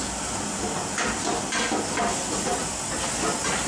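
Busy commercial kitchen: a steady hiss from the gas burners and boiling pots, with a run of sharp metal clatters and knocks from pots and utensils between about one and three seconds in, and one more near the end.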